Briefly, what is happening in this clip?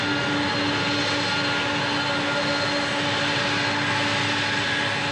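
Boeing 767-300ER's twin turbofan engines at taxi power, a steady jet whine made of several held tones over a rushing noise, with a strong low hum.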